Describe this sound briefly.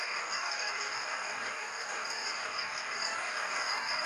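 Caterpillar 3116 diesel engine of an M1079 LMTV truck idling steadily.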